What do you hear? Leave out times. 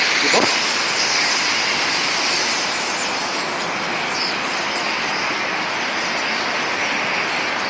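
A huge flock of starlings flushing from a tree and wheeling overhead: a dense, steady wash of massed chattering calls and wing noise, loudest as they take off.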